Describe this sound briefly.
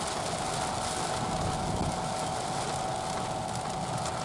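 Rain falling on a car's windshield and body while it drives on wet road, with a steady hiss of rain and tyre noise and a faint steady tone.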